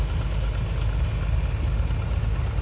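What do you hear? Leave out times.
John Deere tractor engine running steadily at low speed as the tractor drives slowly past, a deep, even engine note.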